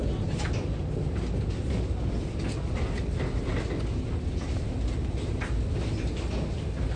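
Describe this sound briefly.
Steady low rumble inside an airport jet bridge, with scattered footsteps, clicks and rattles from a line of passengers walking along its floor.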